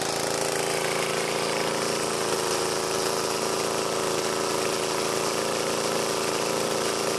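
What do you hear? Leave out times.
H5.5AK150 high-pressure breathing-air compressor, driven by its small petrol engine, running steadily as it fills a scuba cylinder.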